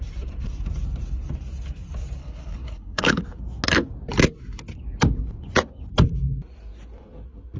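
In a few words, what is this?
rubbing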